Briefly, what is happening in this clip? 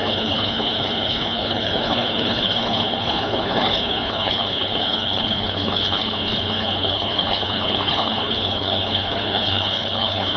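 John Deere self-propelled forage harvester running while chopping a heavy crop: a steady high whine over a low engine drone.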